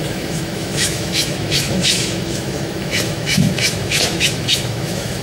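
Billiard chalk scraped on a cue tip in a run of short, quick strokes from about half a second in until about four and a half seconds in, with a soft low knock midway.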